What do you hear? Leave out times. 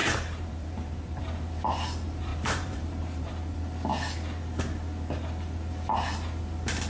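Santoku knife chopping through button mushrooms onto a wooden cutting board.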